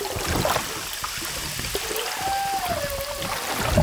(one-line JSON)
{"title": "premier enregistrement de cetace", "date": "2010-07-24 15:45:00", "description": "Hydrophone_Chant des baleines_22/07/2010", "latitude": "-21.00", "longitude": "55.25", "timezone": "Indian/Reunion"}